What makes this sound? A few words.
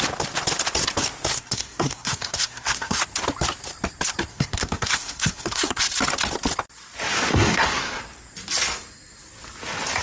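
knocking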